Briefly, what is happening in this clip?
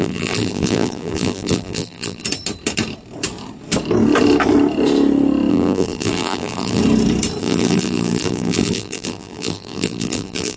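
Two Beyblade Burst spinning tops, one of them Wizard Fafnir, whirring on a clear plastic stadium floor, with frequent irregular clicks and clacks as they strike each other and the stadium wall during a battle.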